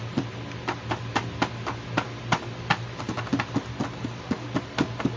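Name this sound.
tapping on plastic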